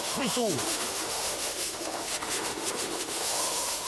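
Curling broom scrubbing rapidly back and forth on ice, a steady scratchy hiss made of quick strokes.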